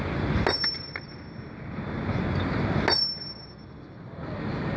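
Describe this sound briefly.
Hammer blows on a stone boulder, each with a short ringing clink.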